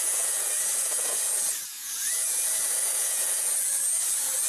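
Angle grinder cutting into a metal piece clamped in a vise, sold as a drilled neodymium magnet, with a steady high whine. About two seconds in the cut eases briefly and the motor's pitch dips and then climbs back before cutting resumes; it stops at the very end.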